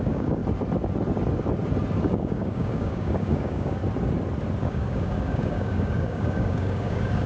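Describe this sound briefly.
Golf cart driving along an unpaved dirt road: steady motor and tyre noise, with wind buffeting the microphone.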